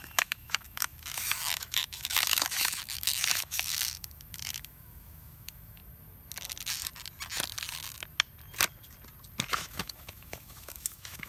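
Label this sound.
plastic bottle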